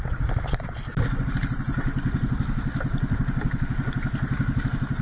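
Small fishing boat's engine running at a steady speed, a fast even pulsing that gets louder and steadier about a second in.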